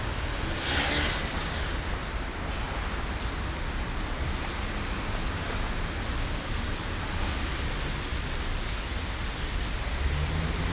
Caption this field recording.
"Saturday market without plastic waste in the time of COVID19", Soundwalk, Chapter XCII of Ascolto il tuo cuore, città. I listen to your heart, city, Saturday, May 30th 2020. Walking to Corso Vittorio Emanuele II and in outdoor market of Piazza Madama Cristina, eighty-one days after (but day twenty-seven of Phase II and day fourteen of Phase IIB and day eight of Phase IIC) of emergency disposition due to the epidemic of COVID19. Start at 2:52 p.m. end at 3:19 p.m. duration of recording 27'05'', The entire path is associated with a synchronized GPS track recorded in the (kml, gpx, kmz) files downloadable here: